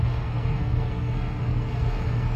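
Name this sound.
diesel engine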